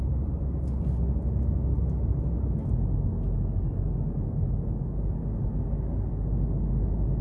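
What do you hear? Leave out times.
Steady low road and engine rumble heard inside a moving car's cabin.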